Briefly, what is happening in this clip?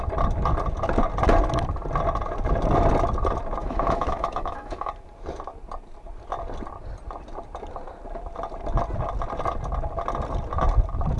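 Mountain bike descending a rocky dirt single track: tyres running over dirt and stones and the bike rattling.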